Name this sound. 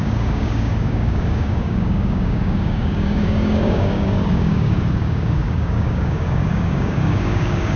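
road traffic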